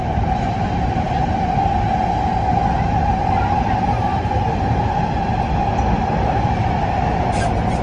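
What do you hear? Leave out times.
Inside a Taipei Metro C341 train car.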